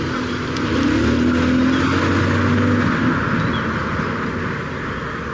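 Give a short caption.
Car engine and road noise of a car driving.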